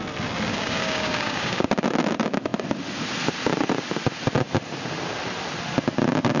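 Fireworks shells bursting in quick succession over a steady, dense crackling hiss, with clusters of sharp bangs about two seconds in, through the middle and again near the end.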